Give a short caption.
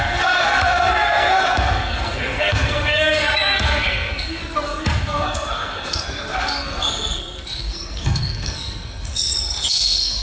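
A basketball bouncing on a gym floor during play, with players' voices calling out, echoing in a large hall.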